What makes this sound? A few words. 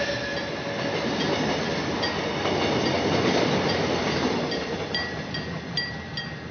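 train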